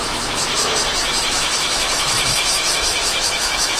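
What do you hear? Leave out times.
Cicadas droning: a steady, high-pitched buzz with a fast, even pulse.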